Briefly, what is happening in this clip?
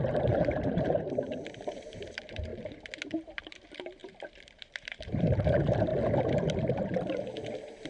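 Underwater bubbling of a diver's exhaled breath, heard through the camera housing.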